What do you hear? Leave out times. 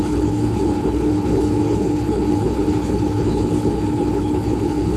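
Bakery machinery running: a steady hum with a few constant tones over a low rumble.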